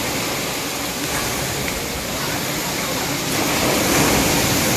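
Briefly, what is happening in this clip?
Sea waves breaking and washing up the beach: a steady rush of surf.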